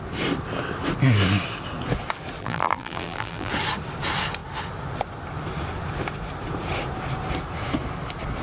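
Seat-cover fabric rubbing and scraping against the truck seat as it is pulled and tucked, with small clicks from its plastic buckles being handled. About a second in, a short falling grunt from the person straining at it.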